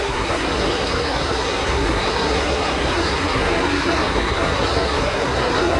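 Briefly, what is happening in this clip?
DE15 diesel locomotive's engine running with a steady hum over a low rumble, growing louder as the locomotive approaches hauling its train.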